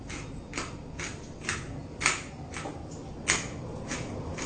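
Hand pepper mill grinding peppercorns, a short crunching burst with each twist, about two a second.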